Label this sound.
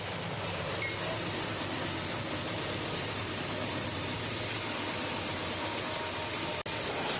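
freight train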